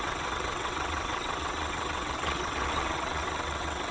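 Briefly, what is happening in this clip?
A few sharp clicks as the toy tractor's wheel is handled and fitted.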